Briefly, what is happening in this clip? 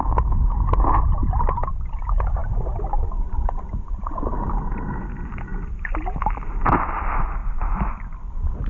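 River water rushing and gurgling, muffled as heard by a camera held underwater, with a deep steady rumble and scattered small clicks and knocks.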